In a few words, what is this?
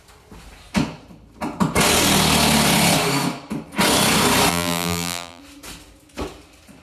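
drill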